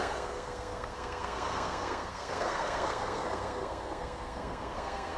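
Small waves washing on a shingle shore, swelling and fading about every three seconds.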